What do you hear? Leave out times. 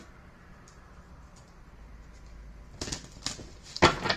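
Tarot cards being handled.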